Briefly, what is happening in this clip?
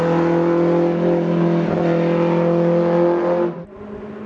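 A 1975 Opel Manta A's engine accelerating up the hill.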